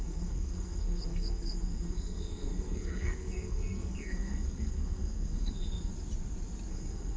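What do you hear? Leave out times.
Steady insect drone with short bird chirps scattered through it, over a loud low rumble.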